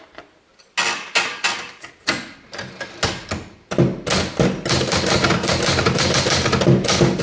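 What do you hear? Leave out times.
Triumph Gabriele 25 manual typewriter being typed on: long runs of rapid key and typebar clacks, broken by short pauses between lines. A few scattered clicks come first as the paper is wound in.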